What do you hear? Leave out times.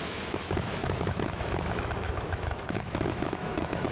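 Aerial fireworks shells bursting in a dense, continuous barrage. Rapid booms overlap with crackling, with no pause between them.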